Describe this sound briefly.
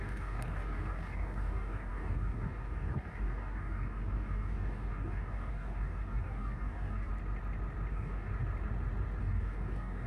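Work truck's engine idling steadily, heard from inside the cab: an even low drone with a thin steady whine above it.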